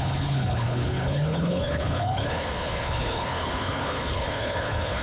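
Dodge Challenger SRT Hellcat's supercharged 6.2-litre Hemi V8 at full throttle, heard from under the hood on the stock intake: the engine note and the supercharger whine rise in pitch for about two seconds, drop back, then carry on steadily.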